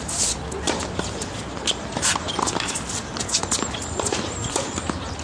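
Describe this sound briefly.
Sharp, irregular knocks of a tennis ball being bounced on a hard court and struck with rackets during a serve and rally, mixed with footsteps on the court surface.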